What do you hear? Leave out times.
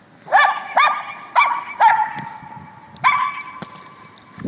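Jack Russell terrier barking.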